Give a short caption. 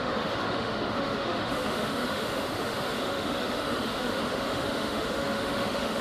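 A log loader's diesel engine running steadily, heard from inside the operator's cab while the machine works logs.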